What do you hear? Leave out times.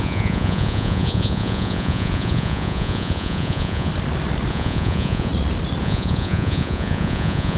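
Outdoor ambience: a steady low rumble with birds chirping.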